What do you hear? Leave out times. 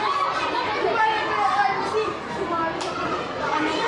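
Many schoolchildren's voices chattering and calling out at once.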